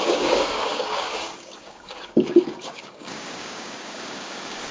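Water poured in a rush from a clay pot into a pit of loose earth, splashing for about a second and a half before it tails off. A couple of short knocks follow about two seconds in.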